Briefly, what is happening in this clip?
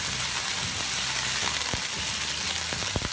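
Raw chicken pieces sizzling in hot oil in a nonstick wok with ginger and garlic, stirred with a spatula.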